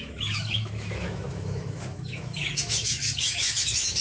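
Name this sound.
budgerigar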